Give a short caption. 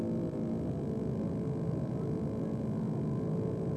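Steady drone of an airliner cabin in flight.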